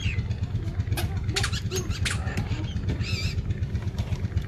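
Outdoor background with a steady low hum, a few light clicks, and a short warbling high-pitched call, like a bird's, a little after three seconds in.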